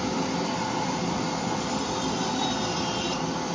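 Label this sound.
rotary tool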